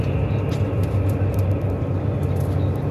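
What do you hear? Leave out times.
A road vehicle driving, heard from inside the cabin: a steady low engine and tyre rumble.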